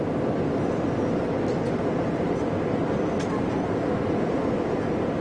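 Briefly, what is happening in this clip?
Steady drone of the jet engines and rushing air, heard inside the cabin of an Airbus A320 climbing out after takeoff.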